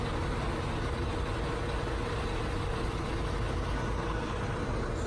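A vehicle engine idling steadily, a constant low rumble with a steady droning hum on top.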